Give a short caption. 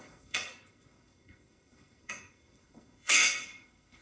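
Wire cutters snipping the wire stems of decorative eggs.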